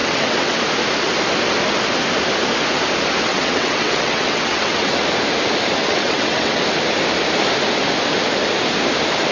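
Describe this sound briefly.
Steady rushing of river water running over a riffle, an even hiss that does not change.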